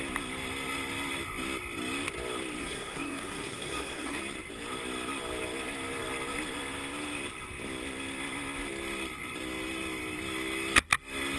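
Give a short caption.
Dirt bike engine being ridden hard off-road, its pitch rising and falling over and over with the throttle and gear changes, with a few sharp knocks.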